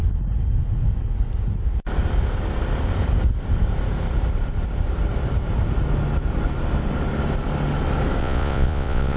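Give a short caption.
Wind buffeting the microphone of a bicycle moving at riding speed, a steady loud rumble.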